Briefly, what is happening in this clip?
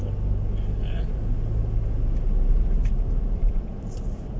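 Steady low rumble of a car's engine and tyres heard from inside the moving car on a bumpy road.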